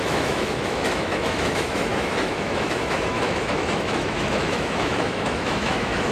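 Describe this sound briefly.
New York City Subway train running on elevated steel track: a steady rumble with clattering wheels over the rail joints.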